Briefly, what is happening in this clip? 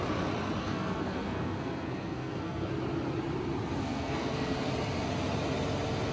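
A diesel generator engine running steadily, heard with a workshop's noise.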